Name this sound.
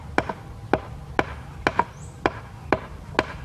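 wood chopping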